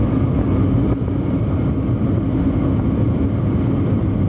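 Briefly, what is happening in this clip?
Shanghai Transrapid maglev train heard from inside the passenger cabin while moving: a steady, mostly low rumble with a faint steady whine above it.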